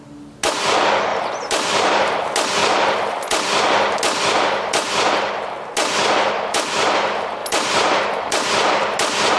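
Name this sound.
gunshot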